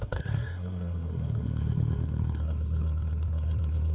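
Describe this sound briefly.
Nissan 240SX (S13) four-cylinder engine running just after start-up, heard at the tailpipe of its new homemade straight-through 3-inch cat-back exhaust.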